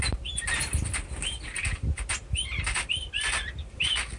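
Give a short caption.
Owl finch (double-barred finch) in courtship display: short rustling wing flutters and small hops on the cage floor.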